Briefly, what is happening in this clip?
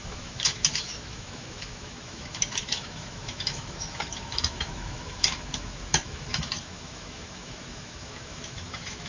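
Scattered clicks and clacks of a camping chair's metal frame poles and hard plastic hub being handled and slotted together, in irregular clusters with quieter stretches between.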